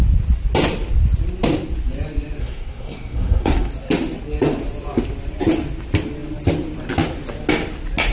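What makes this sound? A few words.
footsteps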